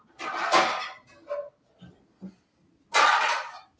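Kitchen handling noise: two short rasping bursts, one about half a second in and one near the end, with a few faint knocks between.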